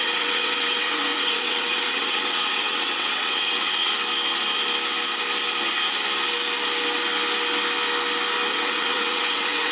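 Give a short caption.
Manual milling machine running an end mill through metal, a steady motor whine mixed with cutting noise at an even level.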